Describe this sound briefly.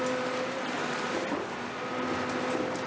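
Cat 390F excavator's Cat C18 diesel engine and hydraulics working under load.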